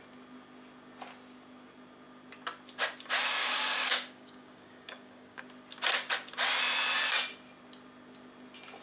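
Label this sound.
cordless drill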